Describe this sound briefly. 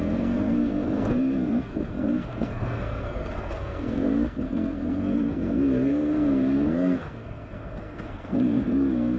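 Off-road trail motorcycle engine revving up and down over and over under throttle, its pitch sweeping upward in short runs and falling back.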